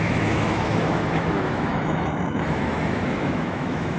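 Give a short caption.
Steady city street traffic noise: vehicle engines running and tyres passing on a busy road.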